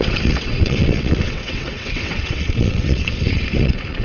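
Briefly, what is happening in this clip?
Mountain bike descending a rough dirt singletrack at speed: a rough, uneven rumble of tyres and frame over the ground mixed with wind buffeting the microphone, and several sharp knocks as the bike rattles over bumps.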